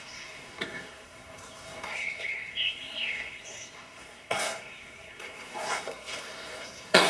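A few sharp kitchen knocks and clinks, like utensils or a knife on a board, the loudest near the end, with faint bird chirps in the background.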